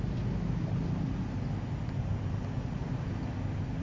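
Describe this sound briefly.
Steady low rumble with a steady low hum, like a motor or engine running.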